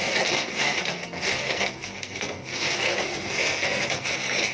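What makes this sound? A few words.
tissue paper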